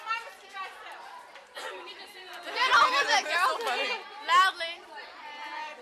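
Several teenage girls' voices chattering, overlapping and getting louder for a while in the middle.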